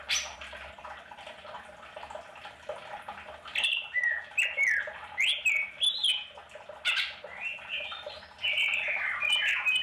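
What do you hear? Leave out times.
Green leafbird (cucak ijo) singing in three long bouts of quick, varied chirps, squawks and slurred whistles with short pauses between, over a steady low hum.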